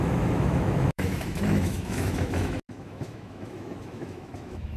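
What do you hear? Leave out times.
Short clips of travel ambience cut together. First comes a jet airliner's cabin noise, a loud steady rush and hum.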